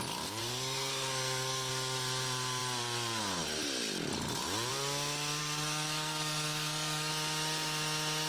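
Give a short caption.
Tecumseh TC II two-stroke engine on a Power Drill ice auger, freshly fitted with a new carburetor and running on a rich 24:1 mix.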